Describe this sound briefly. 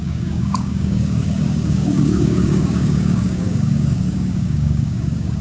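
Low, steady rumble of road traffic that swells a little as a vehicle passes.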